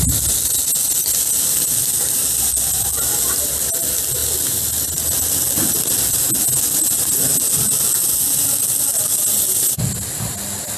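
Marinated pork pieces on a skewer sizzling over a charcoal grill: a steady hiss with a few crackles near the start, turning quieter about ten seconds in.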